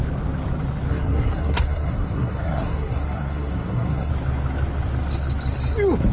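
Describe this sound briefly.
Small fishing boat's engine running steadily at low revs, a low even hum.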